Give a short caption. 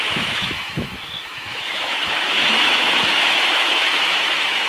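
Small waves washing onto a sandy beach in shallow water.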